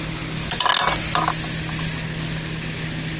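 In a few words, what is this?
metal mechanism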